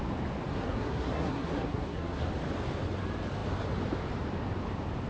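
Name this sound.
ocean waves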